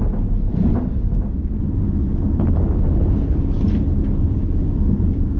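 Steady low rumble of a moving train, heard from inside the carriage, with a few faint knocks now and then.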